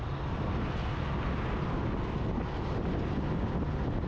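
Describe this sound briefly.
Motorcycle riding along a busy highway: steady engine hum with wind and road noise and passing traffic.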